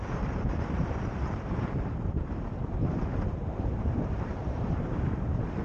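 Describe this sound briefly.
Steady wind buffeting the microphone of a camera on a moving VW T6 camper van, covering the vehicle's own sound.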